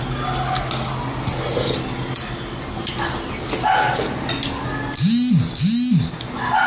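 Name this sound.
dog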